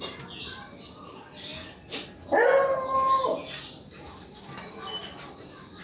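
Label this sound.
dog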